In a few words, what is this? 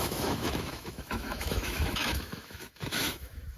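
snow crunching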